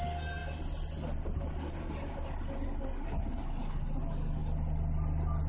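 211-series electric train standing at a stop, its onboard equipment giving a steady low hum. A hiss of released compressed air cuts off about half a second in.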